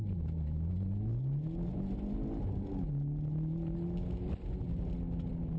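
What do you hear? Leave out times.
2014 Mitsubishi Lancer Evolution's turbocharged 2.0-litre four-cylinder engine, heard from inside the cabin.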